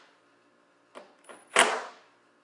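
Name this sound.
impact driver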